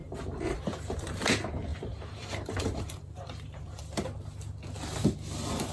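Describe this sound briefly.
Thin PVC wall panel being handled and pressed flat against the wall by hand: plastic rustling and light knocks.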